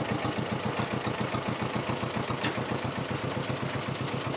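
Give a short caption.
Small crawler bulldozer's engine running steadily with an even, fast pulse, as the dozer pulls back and forth on a chain. A few short sharp clanks stand out over it.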